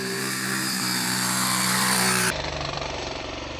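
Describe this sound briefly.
Small pit bike's single-cylinder engine revving up and down over and over as it rides, louder and quieter as it comes near and goes away.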